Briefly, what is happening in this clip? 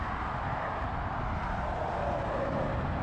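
Road traffic.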